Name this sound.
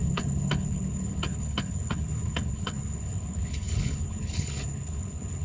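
trowel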